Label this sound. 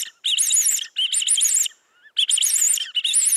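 predator call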